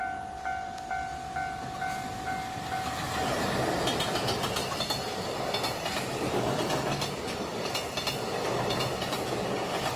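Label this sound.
freight train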